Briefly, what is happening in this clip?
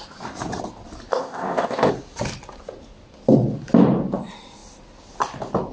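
Books being handled and set on the shelves of a book display stand: irregular knocks and thuds with paper rustling as they are picked up, shuffled and put in place.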